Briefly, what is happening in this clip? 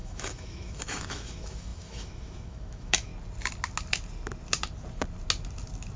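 A large green Antep acı dolma pepper torn apart by hand.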